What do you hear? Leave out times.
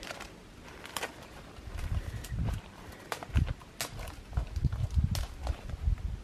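Dry conifer twigs snapping as they are broken off by hand, in many sharp, separate cracks.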